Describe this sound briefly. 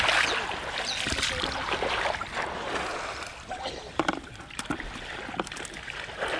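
Water sloshing and splashing in shallow muddy water, with irregular small knocks.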